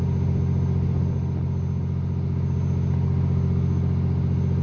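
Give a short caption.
Fishing boat's engine running steadily: a deep, even hum that dips slightly in level a few times.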